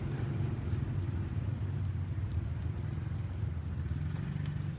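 Street traffic: motorbike and car engines passing close by, a steady low rumble that swells and eases a little, under a light hiss.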